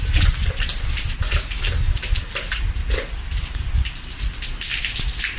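Rain falling, with gusting wind buffeting the microphone in an uneven low rumble. A few faint, short, low-pitched sounds stand out in the first half.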